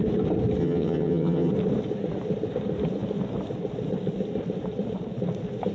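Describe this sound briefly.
Steady rumble of a two-wheeler rolling over the road, picked up through a handlebar-mounted camera, with light creaks and knocks from the mount and frame.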